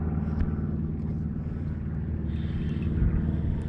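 Boat motor running steadily at low speed, an even low hum.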